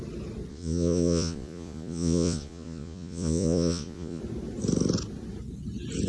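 Domestic cat purring contentedly as its head is stroked, the purr swelling and fading with each breath a little over once a second.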